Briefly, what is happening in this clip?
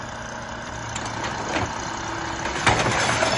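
Mack LEU rear-loader garbage truck running at the curb, its McNeilus packer hydraulics adding a steady whine. Recyclables are tipped by hand into the hopper: several loud clattering crashes and sharp bangs of the cart and loose items against the hopper.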